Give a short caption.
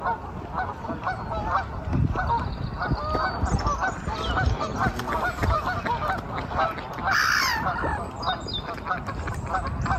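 Geese honking over and over.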